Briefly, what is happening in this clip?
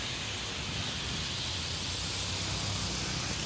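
Road traffic passing close by.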